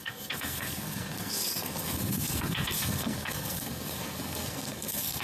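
Footsteps and scattered light knocks on a ferry's metal grid loading ramps and deck, with a cluster of dull thuds about one and a half to two and a half seconds in, over steady outdoor background noise.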